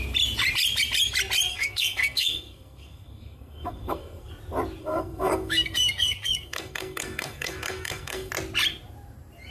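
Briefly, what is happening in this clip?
Javan myna (jalak kebo) singing: a varied jumble of whistles, squawks and chatter.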